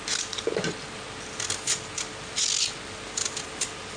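A raw carrot being cut into chunks over a mixing bowl: faint, crisp snaps and clicks as pieces come off and drop onto the chopped vegetables, with a short hiss about two and a half seconds in.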